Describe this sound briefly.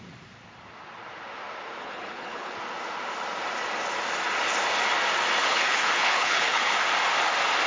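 Freight train of tank wagons hauled by an electric locomotive passing close by.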